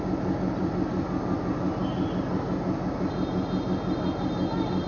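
Diesel locomotive engine running as the train approaches out of sight: a steady low rumble with a regular pulsing beat.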